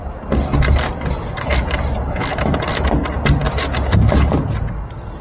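Irregular small metallic clicks and ticks as a small socket wrench runs a nut onto the bolt holding the lower end of an aluminium tail brace tube to its bracket. The hardware is only being snugged up by hand, left loose until the whole tail is assembled.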